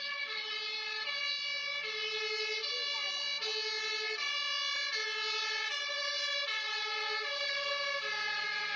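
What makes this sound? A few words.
siren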